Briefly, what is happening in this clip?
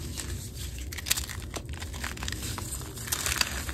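Crunchy reformed gym chalk being crushed and rubbed between the fingers, crackling and crunching as the clumps break into powder.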